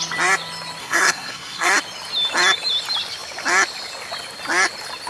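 Duck quacking, seven separate quacks about a second apart, beginning about half a second in.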